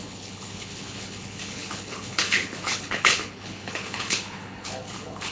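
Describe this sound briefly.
Dessert-mix sachet crinkling as it is shaken and squeezed, the powder pattering softly into a mixing bowl, with a few sharp crackles of the packet spread through.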